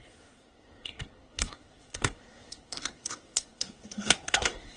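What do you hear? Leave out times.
Irregular small clicks and taps as stamping supplies are handled on the craft table: a clear acrylic stamp block and ink pads being picked up, wiped and set down.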